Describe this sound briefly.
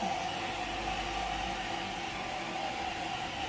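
Hand-held hair dryer running steadily: a constant rush of blown air with a steady motor whine.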